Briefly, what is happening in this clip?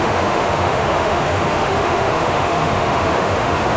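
Steady in-flight cabin noise inside a KC-135 Stratotanker's boom pod: a rushing of airflow over a low engine drone.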